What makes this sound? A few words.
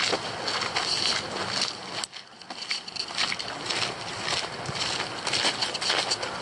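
footsteps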